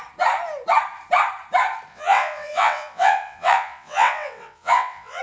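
Pet dogs barking in an excited, steady run of about two barks a second, then switching to higher, wavering whining cries near the end. The dogs are freaking out at their owner's homecoming.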